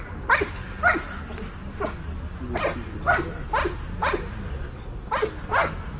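Belgian Malinois barking repeatedly at the decoy while guarding an object (a basket): about eleven sharp barks, roughly two a second, with a short gap near the middle.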